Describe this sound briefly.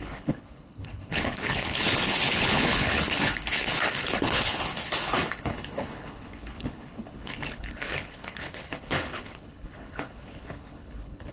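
Plastic courier mailer bag being torn open and crinkled by hand, a long stretch of rustling and tearing plastic.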